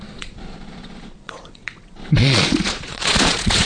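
Plastic bread packet crinkling and rustling as it is handled and opened, loudest in the last second or so.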